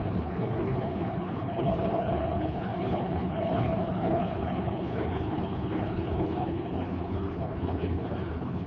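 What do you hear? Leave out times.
Siemens Inspiro metro train running at speed through a tunnel, heard from inside the driver's cab: a steady rumble of wheels and running gear.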